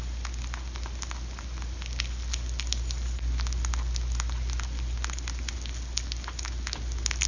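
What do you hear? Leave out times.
Lop-eared rabbit chewing a soft banana: quick, irregular wet clicks of munching, over a steady low hum.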